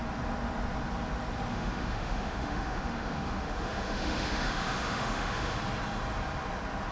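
Steady vehicle and road noise, a low rumble with faint steady tones, with a hiss that swells and fades about four to six seconds in, as of a vehicle passing.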